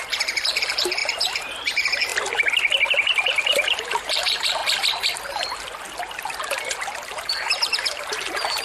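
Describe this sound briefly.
Small songbirds singing in quick phrases: fast trills and chattering runs, with sharp whistles that sweep up or down, over a steady hiss of running water.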